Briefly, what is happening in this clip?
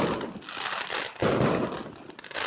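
Fireworks going off close by in rapid succession: a dense string of bangs and crackling.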